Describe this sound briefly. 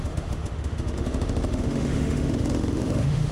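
Enduro dirt bike engine running while ridden at low speed, heard from on the bike.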